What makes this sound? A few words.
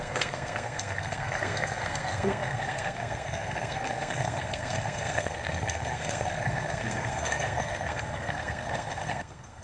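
boiling liquid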